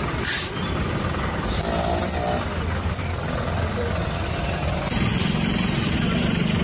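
Steady road traffic noise, with a vehicle engine hum getting louder from about halfway through.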